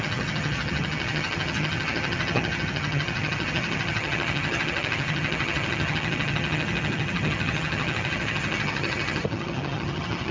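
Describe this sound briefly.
A lorry's engine idling steadily with a low, even rumble.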